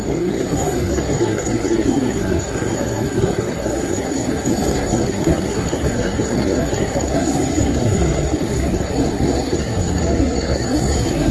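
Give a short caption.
Diesel freight locomotive approaching along the track, its engine rumble growing steadily louder.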